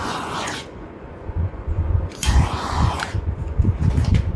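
Handheld gas torch hissing as its flame is passed over wet epoxy resin to pop surface bubbles; the hiss stops about half a second in, then comes back briefly for about a second. A few light clicks and low handling thumps follow near the end.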